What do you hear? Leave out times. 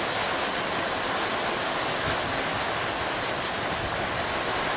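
Heavy rain falling steadily on palm leaves, an even hiss with no breaks.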